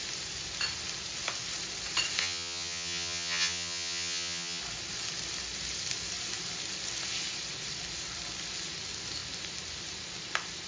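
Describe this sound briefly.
Onions, dals and peanuts frying in hot oil in a nonstick pan, sizzling steadily as curry leaves go in, stirred with a silicone spatula, with a few sharp clicks scattered through.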